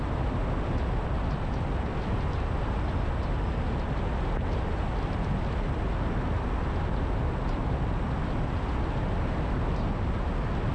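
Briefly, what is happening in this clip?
Car driving on the road.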